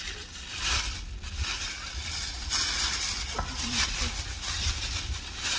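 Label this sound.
rustling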